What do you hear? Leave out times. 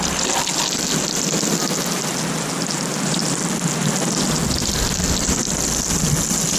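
Water showering from a plastic watering can's rose onto freshly laid compost.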